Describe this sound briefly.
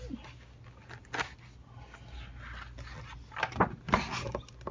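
Pages of a coloring book being turned by hand: the paper rustles and swishes in short bursts, with small taps and clicks, several times over.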